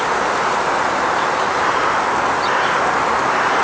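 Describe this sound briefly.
Steady outdoor background hiss, with a few faint, short bird calls scattered through it.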